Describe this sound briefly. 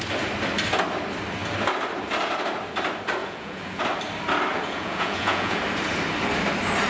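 Freight train of loaded steel-coil wagons rolling past: a steady rumble of wheels on rail with irregular knocks and clanks from the wagons.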